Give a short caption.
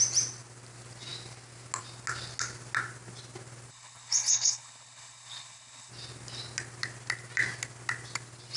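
Blue-naped mousebird chattering: sharp clicks and short high chirps come scattered and irregular.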